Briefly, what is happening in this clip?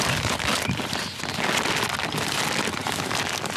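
Woven polypropylene sack rustling and crinkling as hands handle and open it, with zucchini shifting inside. The rustling is loud and uneven.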